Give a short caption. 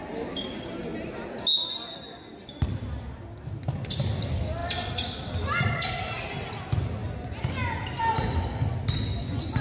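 Basketball game in an echoing gym: a ball bouncing on the hardwood court amid scattered shouts and calls from players and spectators.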